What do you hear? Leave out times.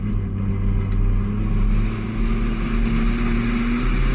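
Honda Civic's four-cylinder engine running hard through an autocross course, its pitch repeatedly rising under acceleration and falling off between cones.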